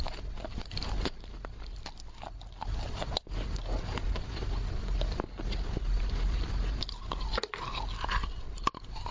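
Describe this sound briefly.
Chewing and crunching a lump of Chinese loess clay close to a lavalier microphone held at the mouth: dense, irregular gritty crunches.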